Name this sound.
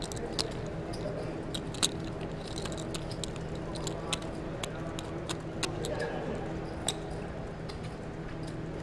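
poker chips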